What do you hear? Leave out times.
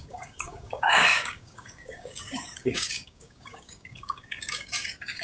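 Bowls, plates and pots clinking and scraping while food is handled, heard as short, irregular knocks with a few brief louder rustles.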